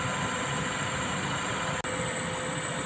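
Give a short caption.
Diesel engines of a Kobelco crawler excavator and a Fuso self-loader truck running steadily while the excavator is loaded onto the truck's tilted deck.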